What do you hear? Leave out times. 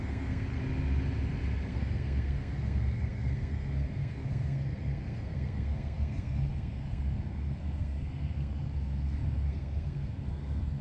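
Union Pacific intermodal freight cars rolling past: a steady low rumble of steel wheels on rail.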